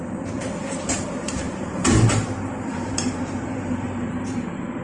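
Metal spoons clinking and scraping against a batter bowl and a metal muffin tin as cupcake batter is spooned into paper liners, with a few light clicks and one louder knock about two seconds in.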